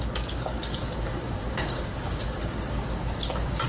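Tortillas frying in shallow oil in a stainless steel pan: a steady sizzle with scattered small pops. There is a sharper click about three and a half seconds in as metal tongs go into the pan.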